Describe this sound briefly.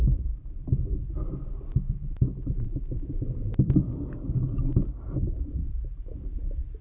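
Muffled, uneven low rumble of water moving around a submerged camera.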